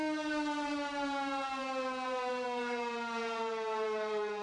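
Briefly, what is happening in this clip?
Large electric mechanical air-raid siren, its spinning rotor chopping the air into one loud wailing tone.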